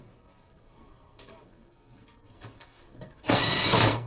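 Red cordless drill-driver running once for under a second about three and a half seconds in, driving a case screw tight into the metal drive cage of a PC tower case. A few faint handling clicks come before it.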